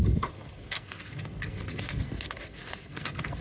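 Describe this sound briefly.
Small cardboard toy box being opened by hand: scraping, rustling and light clicks as the flap is worked open and the diecast fire engine is slid out.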